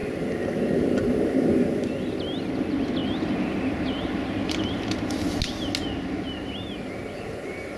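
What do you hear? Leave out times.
Open-air background: a steady low rumble, with small birds calling in short, repeated chirps.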